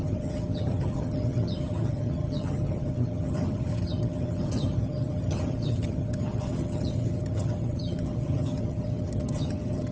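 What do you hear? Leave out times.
Pen writing on ruled notebook paper: faint scratching strokes.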